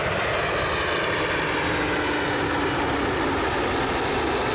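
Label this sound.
jet airliner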